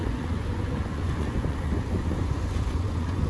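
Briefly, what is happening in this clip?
Diesel engines of hydraulic excavators and dump trucks running together in a steady low rumble, with a faint steady whine above it.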